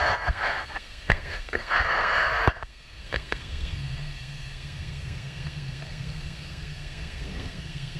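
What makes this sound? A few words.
waterfall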